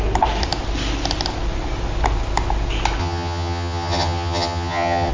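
A dozen or so sharp, scattered clicks of a computer mouse and keyboard, some in quick pairs, over a low steady hum.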